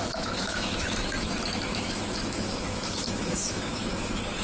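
Water poured from a steel pot into a drinking glass: splashing at first, fading within about a second to a faint trickle as the glass fills.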